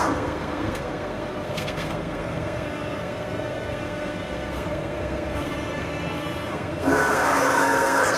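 Hydraulic CNC press brake (100-ton KRRASS with Bosch-Rexroth hydraulics) running, its hydraulic power unit giving a steady hum. Twice, at the start and about seven seconds in, the sound swells for about a second into a louder hissing whine as the hydraulics drive the ram.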